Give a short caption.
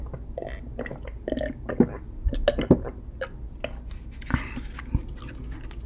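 Close-miked chewing of a chocolate-glazed sponge mini cake (Freddi Dark Dolcetto), with wet mouth clicks and smacks.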